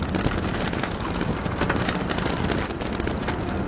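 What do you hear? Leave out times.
Wind buffeting the microphone of a camera on a moving bicycle, a steady rushing noise throughout.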